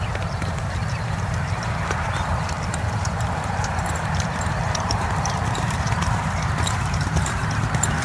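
Hoofbeats of a two-year-old gray horse moving around a soft, harrowed dirt arena under a rider, over a steady low rumble.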